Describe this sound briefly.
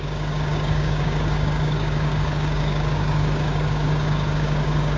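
Fire apparatus diesel engine running steadily with a constant low hum.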